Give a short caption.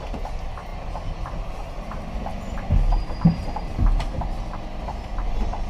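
Truck running at low speed, heard from inside the cab.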